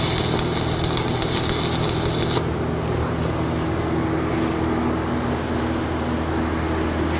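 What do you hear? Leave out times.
Stick arc welding.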